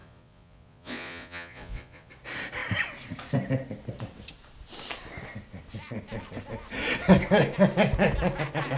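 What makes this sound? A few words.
laughter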